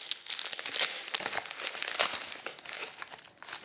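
Plastic mailer and bag packaging crinkling as it is handled and pulled open by hand, without scissors: a dense run of crackles, loudest about one second and two seconds in.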